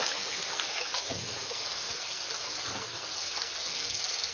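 A shallow rocky stream running steadily, with feet wading through the water and a few faint low knocks.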